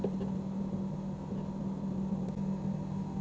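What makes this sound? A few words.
hum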